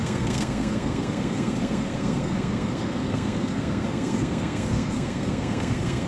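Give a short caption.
Vehicle driving slowly over a rough dirt track, heard from inside the cabin: a steady low engine and road rumble.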